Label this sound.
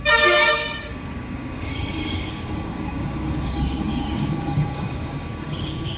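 vehicle horn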